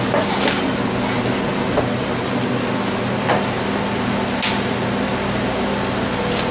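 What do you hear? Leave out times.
Gloved hands kneading ground beef mixed with diced fat in a stainless steel bowl: a handful of short knocks and clicks against the steel bowl, over a steady low kitchen hum.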